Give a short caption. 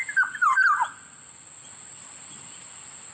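Black-naped oriole calling.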